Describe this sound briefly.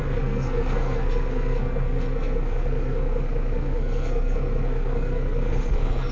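Mercedes-Benz Citaro city bus engine idling steadily while the bus stands still, an even low rumble.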